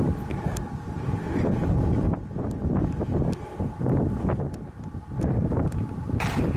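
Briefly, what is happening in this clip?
Wind buffeting the microphone.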